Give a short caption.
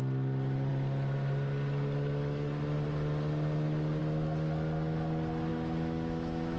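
Outboard motor running at high throttle.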